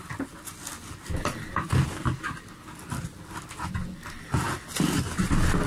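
Cardboard mailing box and packaging being handled: irregular rustling and scraping with a few short knocks, the sharpest about two seconds in and a busier stretch near the end.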